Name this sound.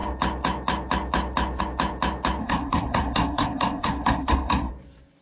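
hammer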